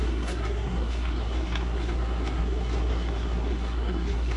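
Mechanical clocks ticking lightly over a steady low hum.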